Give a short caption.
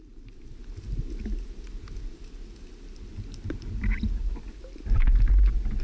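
Sound picked up by an underwater camera.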